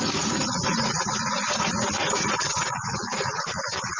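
Onion bhajiya batter balls deep-frying in medium-hot oil: a steady sizzle with fine crackling throughout.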